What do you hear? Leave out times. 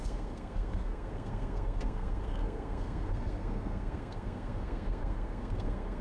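Steady road and engine noise inside a moving car at traffic speed: a low rumble under a faint steady hum, with a few faint clicks.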